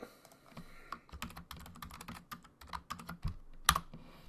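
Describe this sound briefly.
Typing on a computer keyboard: an irregular run of key clicks.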